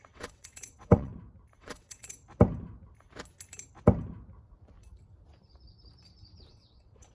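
Three heavy thuds about a second and a half apart, each with a short deep ring, with light clinks and rattles between them. A short high chirp, like a bird, comes near the end.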